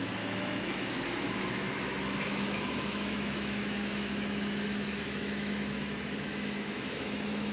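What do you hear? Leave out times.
Skid-steer loader's engine running steadily as it carries a steel gate away, its pitch dipping and rising slightly.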